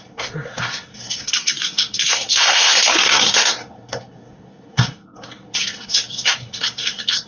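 Trading card pack wrappers crinkling and tearing as packs are ripped open by hand, in quick irregular crackles with a longer, louder rip about midway.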